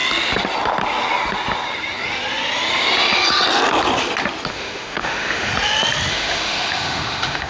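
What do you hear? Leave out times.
Radio-controlled car's 15-turn 540 brushed electric motor whining as it repeatedly speeds up and slows down, the pitch rising and falling, with sharp clicks and knocks scattered throughout.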